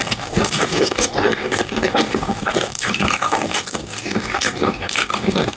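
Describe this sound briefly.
Close-miked chewing of stir-fried squid and glass noodles: dense wet smacking and sticky clicks in the mouth.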